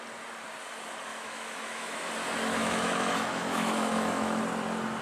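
A vehicle passing close by: a steady low hum and a broad rushing noise swell to a peak a little past the middle, then ease off.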